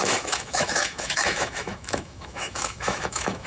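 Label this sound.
scissors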